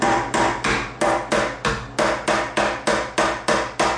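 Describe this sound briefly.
Hammer striking wood framing.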